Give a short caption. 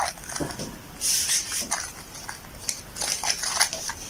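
Plastic spoon stirring and scraping a thick cream mixed with ground alum in a small jar: faint, irregular scrapes and clicks.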